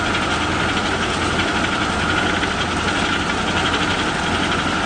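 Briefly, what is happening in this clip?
Heavy road-paving machinery running steadily.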